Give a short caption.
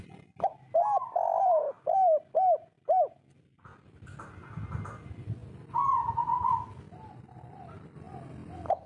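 Spotted dove cooing: three runs of quick, arched coos, with single higher-pitched coos between the runs. A low rumble sits underneath at times.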